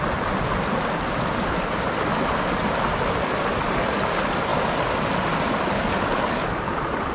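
Steady rushing of a mountain creek's running water.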